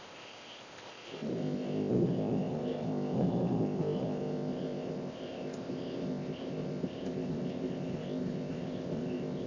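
Distant thunder rolling. It comes in suddenly about one and a half seconds in, is loudest a couple of seconds later, and keeps rumbling after that.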